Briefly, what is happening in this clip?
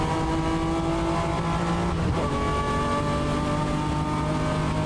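BMW M3 race car engine heard from inside the cockpit, pulling hard through the gears.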